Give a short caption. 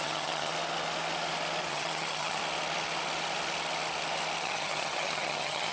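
Heavy farm machinery engines running steadily: a constant engine drone that holds level throughout.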